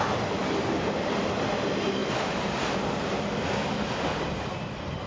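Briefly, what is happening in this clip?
Auto rack freight cars rolling past, the steel wheels clacking over the rail joints over a steady rumble.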